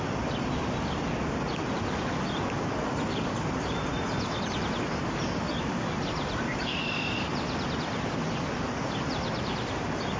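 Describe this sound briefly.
Outdoor natural ambience.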